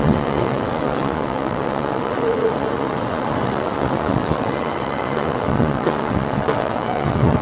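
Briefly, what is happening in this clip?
New York City Subway train running on the tracks with a steady rumble and a few low thuds, moving away.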